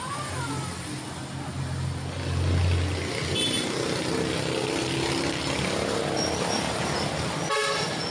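Street traffic with motorcycles and other vehicles going by: a low engine hum swells and fades as they pass. A brief sharp, loud sound comes near the end.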